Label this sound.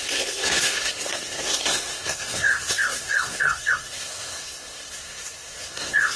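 animal call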